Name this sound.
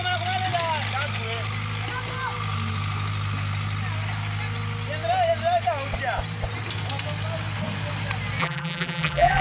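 excavator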